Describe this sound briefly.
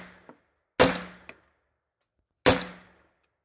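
PTR 9CT, a 9mm MP5-clone, fired semi-auto through a full magazine.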